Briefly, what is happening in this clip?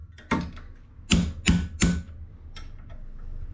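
Hammer blows and metal clinks on an old car shock absorber held in a bench vise, as it is being taken apart. The blows come in short bursts of several quick strikes with a slight metallic ring. Later there is a denser run of lighter taps and knocks.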